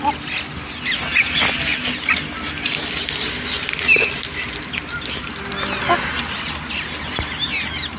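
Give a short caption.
Poultry calling in short, scattered clucking or quacking notes, with a few sharp clicks and a faint steady low hum underneath.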